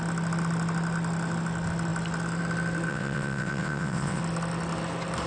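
SmartDevil small USB desk fan running with a steady motor hum and a fast, even buzzing rattle. The rattle comes from the poorly balanced, loose fan blade.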